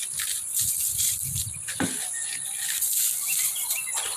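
Dry granular fertilizer shaken from a plastic bucket, pattering and rustling onto soil and leaf mulch along a trench, with a single sharp knock about two seconds in.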